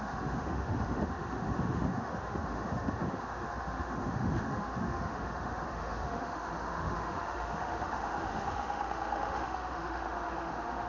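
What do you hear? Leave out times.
John Deere 7210 tractor's six-cylinder turbo diesel running steadily at idle.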